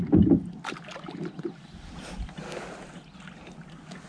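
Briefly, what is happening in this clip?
Water sounds around a kayak.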